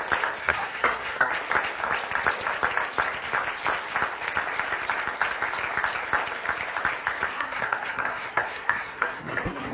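A roomful of people applauding, a steady patter of many hands clapping that eases off near the end.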